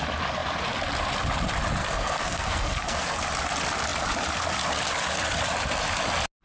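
Pumped water pouring steadily from a delivery pipe into a fishpond, a continuous rushing splash. It cuts off suddenly near the end.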